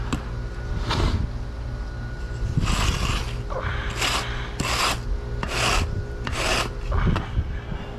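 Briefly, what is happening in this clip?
Long spirit level dragged back and forth across a bed of paver sand, screeding it flat by hand.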